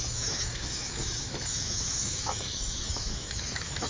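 Aerosol spray paint can hissing unevenly, over a low background rumble.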